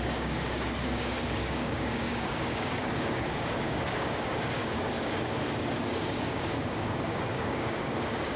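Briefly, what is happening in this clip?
Empty intermodal freight cars (trailer flatcars and articulated spine cars) rolling steadily past close by: a continuous loud rumble of steel wheels on rail with a rhythmic clickety-clack as the trucks cross rail joints.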